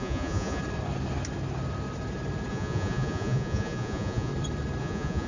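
Helicopter turbine and rotor noise heard from inside the cabin: a loud, steady drone with a faint high whine running over it.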